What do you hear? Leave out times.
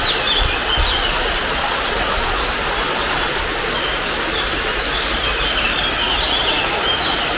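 Birds chirping in short calls over a steady noisy background with a low rumble.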